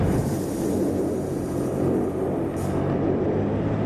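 A car driving at speed: the engine runs steadily under a dense, loud rumble, with a hiss up high.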